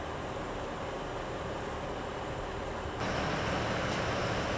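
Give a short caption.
KiHa 85 series diesel railcar's Cummins diesel engines idling steadily while the train stands at the platform, a constant low hum.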